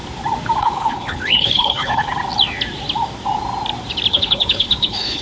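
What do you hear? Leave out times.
Birds calling in dry bush.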